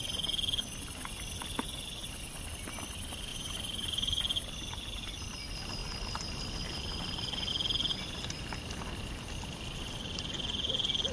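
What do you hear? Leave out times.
Night insects chirping in a steady rhythm.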